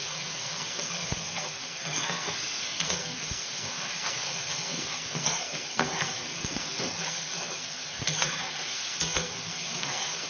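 Tomato-and-spice masala sizzling in oil in a metal kadhai while a spatula stirs it, with scattered clicks and scrapes of the spatula against the pan. The masala is being fried down in its own tomato purée, with no water added.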